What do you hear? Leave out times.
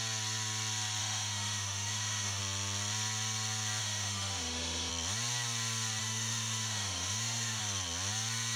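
Husqvarna 395XP two-stroke chainsaw with a 4-foot bar, mounted in an Alaskan chainsaw mill, running at full throttle while ripping a log lengthwise into a slab.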